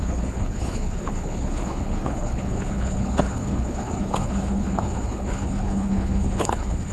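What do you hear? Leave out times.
Insects, crickets by the sound, trilling steadily on one high note, over a low rumble and a faint steady hum. Scattered short clicks come at irregular intervals, fitting footsteps on a stony, debris-covered path.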